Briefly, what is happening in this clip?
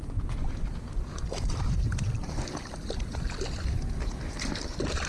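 Wind buffeting an action camera's microphone in a low, uneven rumble, with scattered clicks and crunches.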